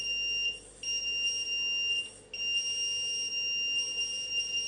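Phonefix Shortkiller short-circuit detection box's buzzer sounding a steady high-pitched tone while its probes pass current through a shorted part, breaking off briefly twice.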